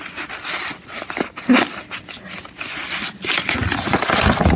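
Pages of a ring-binder junk journal being handled and turned: paper rustling and crinkling with a few small knocks, busiest in the last second and a half.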